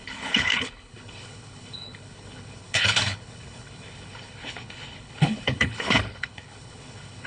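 Handling and movement noises close to the microphone: rustles and knocks in three short clusters, about half a second in, around three seconds in, and again near six seconds, as someone moves about a small room and settles in front of it.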